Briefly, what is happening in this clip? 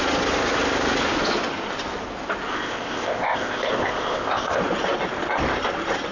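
A motor vehicle engine running steadily.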